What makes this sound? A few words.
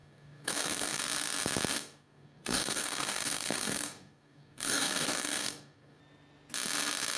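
welder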